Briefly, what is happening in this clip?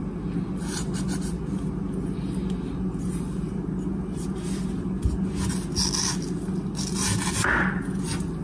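Knife cutting a mango on a cutting board: scraping and rustling, with four sharp knocks of the blade or fruit against the board over a low steady hum.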